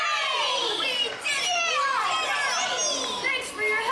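A crowd of young children shouting and calling out together, many high voices overlapping.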